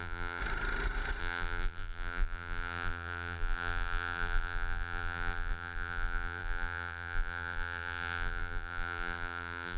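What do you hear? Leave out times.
Go-kart engine running at racing speed, heard from a camera mounted on the kart itself: a loud, steady drone over a strong low rumble.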